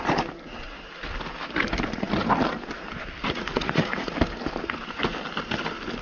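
Mountain bike rolling downhill over a rocky trail: tyres crunching over loose stones and gravel, with frequent irregular clattering knocks as the wheels hit rocks and the bike rattles.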